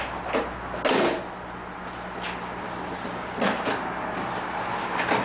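A few sharp knocks and clunks of a part being worked back into place by hand in a cramped engine bay, the loudest a little under a second in and a cluster near the end.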